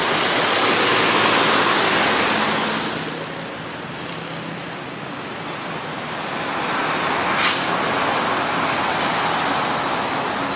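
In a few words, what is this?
insect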